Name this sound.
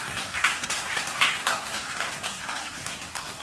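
applause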